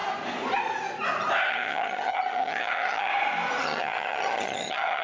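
Shetland sheepdog barking repeatedly and excitedly while running an agility course, the high barks coming about once a second and echoing in a large hall.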